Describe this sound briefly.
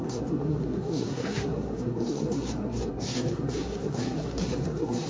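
Soft, irregular rubbing and swishing of plastic-gloved hands rolling a strip of soft bread dough into a spiral on a counter, over a steady low hum.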